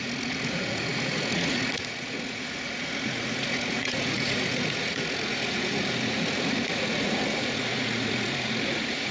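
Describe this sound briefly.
Electric model locomotive, a green LNER 4472 Flying Scotsman, running on model railway track.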